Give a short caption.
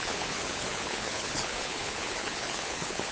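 Steady rain falling on wet ground and nearby surfaces.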